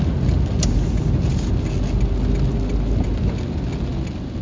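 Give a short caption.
Car driving in the rain, heard from inside the cabin: a low engine and road rumble with the hiss of tyres on wet asphalt, and scattered ticks of raindrops on the glass.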